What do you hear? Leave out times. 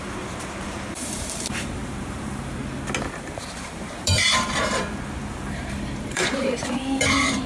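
A metal spoon scraping and stirring scrambled eggs in a cast-iron skillet, in short bursts.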